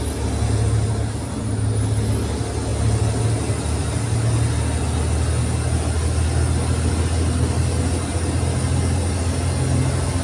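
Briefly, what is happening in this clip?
Wright Eclipse SchoolRun bus heard from the back seats while under way: a steady deep engine drone with road noise.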